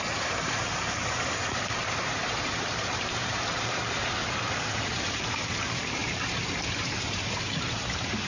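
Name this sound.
fountain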